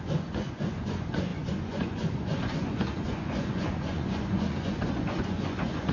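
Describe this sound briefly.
Steam locomotive working a goods train past.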